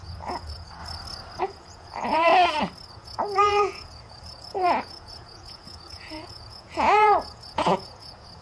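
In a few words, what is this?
baby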